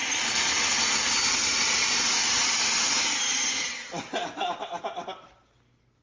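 Battery-powered leaf blower running flat out: a loud, even rush of air with a faint high whine that steps up in level just after the start, then winds down and stops about three to four seconds in. A few short, irregular pitched sounds follow before it goes quiet.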